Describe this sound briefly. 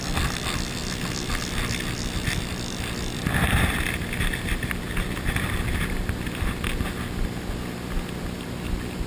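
River current running steadily.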